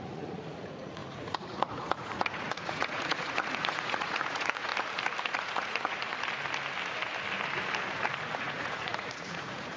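Sumo arena crowd applauding: many hands clapping, building about half a second in and easing off near the end.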